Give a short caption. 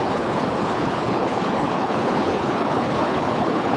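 Steady, even background hiss of outdoor ambience with no distinct events.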